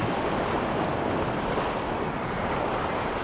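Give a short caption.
Wind buffeting the microphone over the wash of surf.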